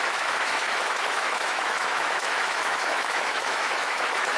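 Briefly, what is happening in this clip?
Large audience applauding steadily: dense, even clapping with no pauses.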